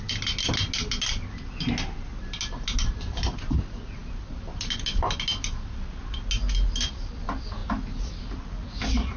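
Light metallic clicking and clinking in several short runs as a bench milling machine's handwheel is turned and a block of wood is set under the drill; the machine's motor is not running.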